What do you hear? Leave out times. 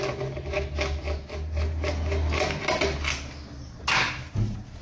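Ratchet wrench clicking in quick runs of fast ticks as fasteners on the engine are worked, broken up by several sharp metallic clanks of tools.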